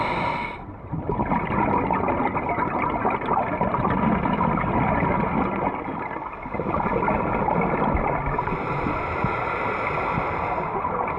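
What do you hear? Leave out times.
Muffled underwater sound through a GoPro's waterproof housing: a scuba diver breathing through a regulator.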